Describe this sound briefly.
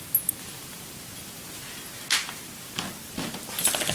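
Metal clip of a dog's collar clicking as it is fastened.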